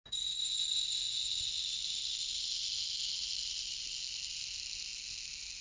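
Sand trickling through an hourglass: a high, steady hiss that starts suddenly and slowly fades.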